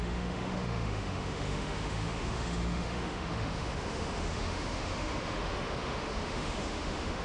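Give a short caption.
Steady city street traffic on wet roads, a constant hiss of tyres and engines.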